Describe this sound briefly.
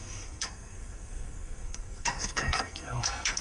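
Hand ratchet clicking in short runs as a nut at the starter is tightened, with scattered clicks and knocks of the tool and fittings between the runs.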